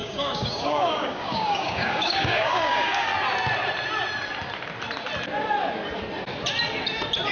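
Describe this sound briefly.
Live game sound of a basketball being dribbled on a hardwood gym court, with short high sneaker squeaks, amid the talk and shouts of players and spectators in a large echoing gym.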